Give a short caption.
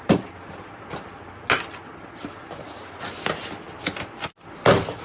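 Hard plastic knocks and clicks from the parts of an office swivel chair as the backrest and its plastic support arm are handled and fitted onto the seat.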